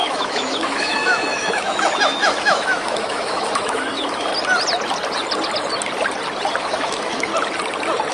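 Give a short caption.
Shallow mountain stream running over rocks, a steady rush of water.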